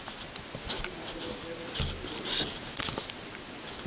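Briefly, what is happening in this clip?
Irregular light clicks and short scratchy scrapes from a milling machine's boring head being adjusted and turned by hand, its cutter wound out toward the bore wall, with the spindle not running.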